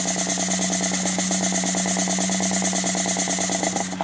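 Small single-cylinder model steam launch engine running on compressed air at about 20 psi, unoiled: a fast, even chuffing of exhaust puffs, several a second. It stops a little after four seconds in.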